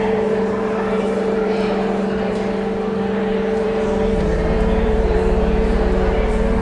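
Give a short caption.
Pipe organ holding sustained chords.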